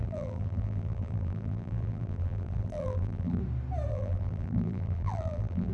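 Baby macaque giving short high cries that each slide down in pitch: one near the start, then a quick run of about six in the second half. A steady low hum runs underneath.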